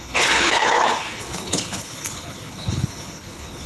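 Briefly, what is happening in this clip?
Stainless steel kitchenware being handled.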